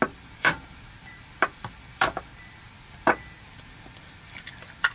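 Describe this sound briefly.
Egg being cracked by hand: a string of sharp taps of the eggshell against a small ceramic bowl and against fingers, with brief crackling of broken shell.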